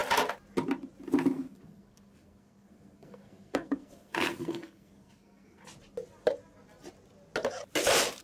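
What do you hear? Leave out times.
Drink-making at a counter with plastic blender cups: soft pouring and handling over a low steady hum.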